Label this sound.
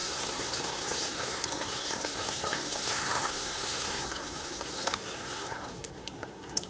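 pouring liquid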